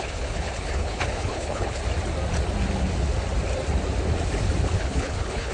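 Flowing stream water, a steady rushing with a low rumble underneath.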